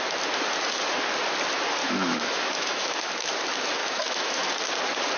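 Steady rain patter: an even hiss dotted with many small drop ticks.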